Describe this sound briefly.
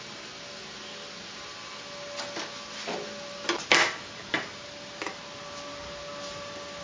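Clattering knocks of a long aluminium profile being picked up and laid down on a plywood sheet, in two main clusters.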